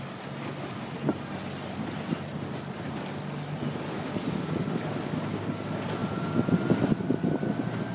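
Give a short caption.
A coaching launch's motor running steadily under wind buffeting the microphone and water rushing past the aluminium hull.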